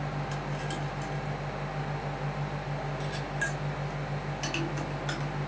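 A steady low hum pulsing evenly from the ice cream roll cold-plate machine, with a few light clicks and taps of metal spatulas on the steel plate, about six of them spread through.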